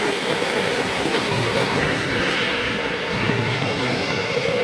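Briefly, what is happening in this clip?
Electric go-karts running laps on an indoor concrete track: a steady electric-motor whine mixed with tyre noise.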